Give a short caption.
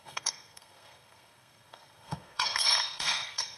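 A steel socket being pushed and tapped down on a bearing spacer inside a Minarelli water pump housing.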